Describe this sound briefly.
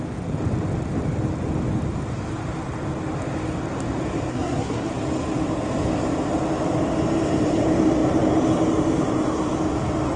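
Jet airliner engines running as the aircraft taxis close by: a loud, steady rush with a low hum.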